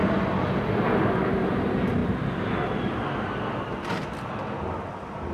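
Antonov An-178 twin-turbofan transport flying overhead, its jet engine roar slowly fading as it draws away.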